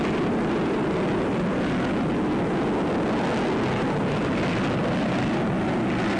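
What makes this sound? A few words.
jet engine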